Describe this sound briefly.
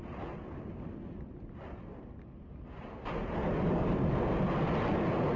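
Rushing, rumbling roar of an erupting volcano's lava fountain, picked up outdoors by a webcam microphone together with wind.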